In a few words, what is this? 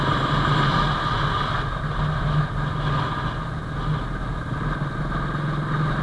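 motorcycle engine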